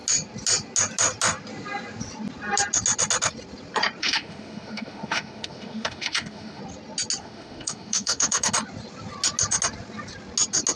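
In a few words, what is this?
hand tools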